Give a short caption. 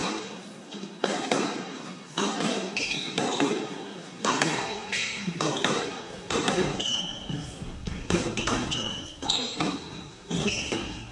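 Squash rally.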